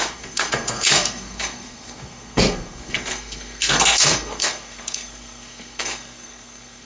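Metal clicks and clacks from a Hornady Lock-N-Load single-stage reloading press being worked while the bullet seating die is run down a little for more seating depth. They come in two quick clusters, with one sharper knock between them and a few lighter clicks after.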